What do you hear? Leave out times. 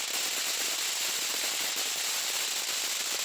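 Fireworks at a falla burning: spark fountains and strings of firecrackers crackling and banging densely and without pause.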